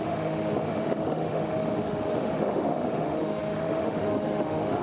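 Small motorboat's engine running at a steady speed: a steady whine over a lower hum, with wind and water hiss.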